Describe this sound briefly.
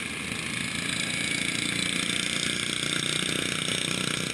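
Racing lawn tractor engine passing close by.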